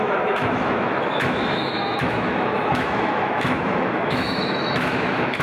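Crowd noise filling an indoor sports hall, with irregular sharp thuds of a handball bouncing on the court floor.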